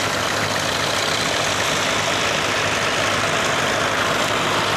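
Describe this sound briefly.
Vintage tractor engine running steadily as it pulls a plough through stubble, a low, even engine note under the general field noise.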